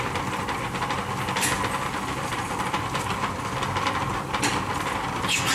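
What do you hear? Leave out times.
Cashew nuts being dry-roasted in a frying pan and stirred now and then: scattered clicks and scrapes of the utensil and nuts against the pan, over a steady hiss.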